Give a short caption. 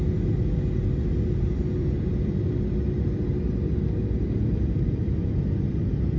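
Boeing 737-800 cabin noise on approach: the CFM56-7B turbofan engines and the airflow over the fuselage make a steady low rumble.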